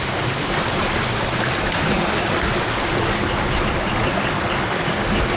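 Shallow rocky stream running: a steady rush of flowing water.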